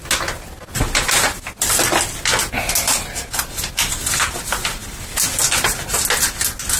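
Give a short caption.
Plastic bag of grated Grana Padano cheese crinkling and rustling in the hands as it is opened and handled.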